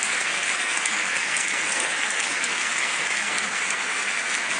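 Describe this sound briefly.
Large audience applauding steadily.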